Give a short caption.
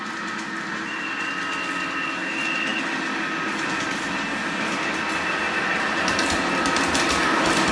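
Model train, led by a model of a DR class 132 'Ludmila' diesel locomotive, running on the track.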